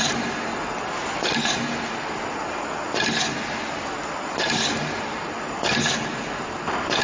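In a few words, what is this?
wire stripper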